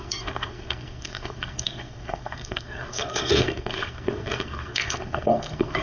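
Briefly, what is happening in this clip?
Close-miked eating sounds of tomato soup taken off a metal spoon: sipping and chewing, with a few sharp clicks scattered through.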